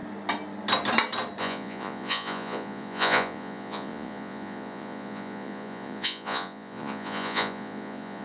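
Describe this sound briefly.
A metal skimmer and ladle clinking and tapping irregularly against a china plate and the rim of an enamel pot as mashed potato is scooped up and knocked off into the pot, over a steady low hum.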